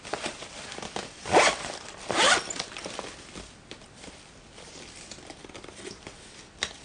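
Backpack zipper being pulled open along a pocket, two quick rasping zips about one and a half seconds in, followed by softer fabric rustling and a couple of light clicks near the end.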